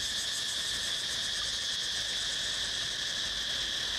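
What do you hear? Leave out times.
Steady, high-pitched chorus of insects from the riverside vegetation, unbroken throughout.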